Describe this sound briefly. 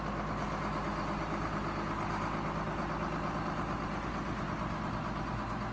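Case IH 7130 Magnum tractor's diesel engine running steadily soon after a cold start, as the tractor moves off across the ground.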